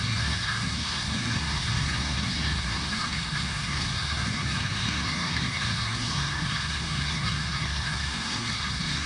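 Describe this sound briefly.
Garden-pond fountain jet splashing into the water.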